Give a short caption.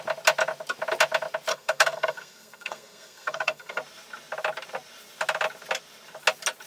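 Wooden scissor lifting table being cranked up by hand, its crank turning the threaded rod that drives the transport block, giving a fast run of mechanical clicks and rattles. The clicking comes in two long spells with a short break between them.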